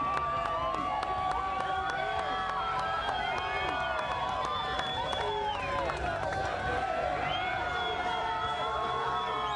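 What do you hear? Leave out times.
A crowd of men cheering and shouting continuously, many voices at once with long held yells, celebrating the greasy pole winner as he is carried aloft with the flag.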